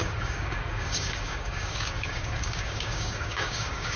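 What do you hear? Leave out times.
Origami paper rustling and being creased by hand.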